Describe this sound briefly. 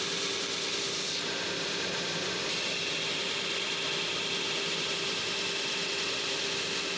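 Large vertical belt sander running with a steady hum while a wooden wagon-wheel spoke is pressed against the belt, sanding a bevel onto its tenon end.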